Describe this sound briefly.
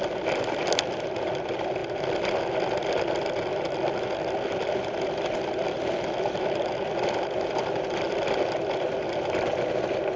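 Mountain bike rolling over rough trail.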